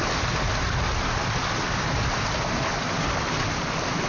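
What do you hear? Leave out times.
Fast river current rushing past a canoe held against a rock, with gusts of wind buffeting the microphone.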